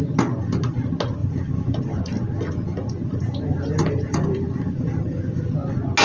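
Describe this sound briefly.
Metal spoon clinking and scraping against a stainless steel pan while stirring thick kheer, in scattered light clicks.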